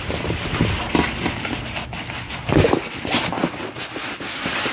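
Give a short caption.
Cloth dust bag rustling and rubbing as it is handled and pulled off a leather pen case.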